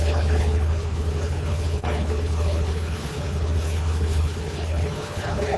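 Honda Activa 125 scooter's small single-cylinder four-stroke engine idling with a steady low hum.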